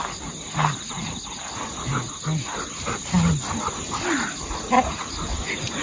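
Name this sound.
crickets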